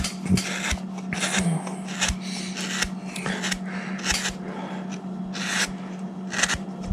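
A number 9 carving gouge pushed by hand through wood, making a string of short, crisp slicing scrapes as chips come off while a figure's neck is roughed out.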